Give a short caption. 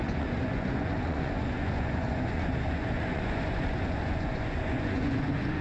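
Rotax 1503 three-cylinder four-stroke engine of a personal watercraft running hard at speed, under loud water and wind rush.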